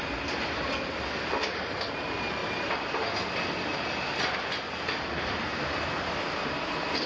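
Liebherr 974 demolition excavator running, its diesel engine and hydraulics making a steady heavy drone as the long boom lifts its demolition shear. Scattered sharp clanks are heard over it.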